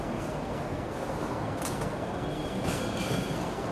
catania airport - safety check
catania airport, safety checks at the gate